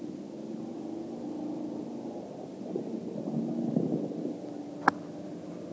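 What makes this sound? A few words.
golf club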